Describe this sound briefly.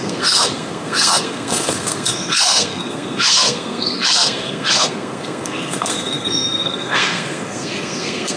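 Male satin bowerbird calling to a female at his bower in courtship display.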